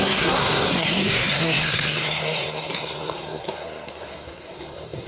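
Car engine of a Thai long-tail racing boat running flat out. The note is loud at first and fades steadily from about one and a half seconds in as the boat draws away.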